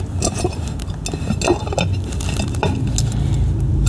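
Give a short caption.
Light metallic clicks and clinks of small nuts, bolts and a steel bracket being handled against an aluminum bullet tray as they are fastened by hand.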